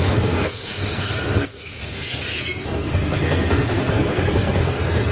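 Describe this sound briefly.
Loaded double-stack intermodal well cars rolling past: a steady rumble of steel wheels on rail, with thin high-pitched wheel squeal coming and going.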